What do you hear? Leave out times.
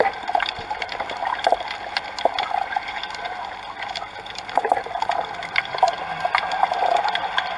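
Underwater sound picked up by a submerged camera: a steady hiss with scattered crackling clicks.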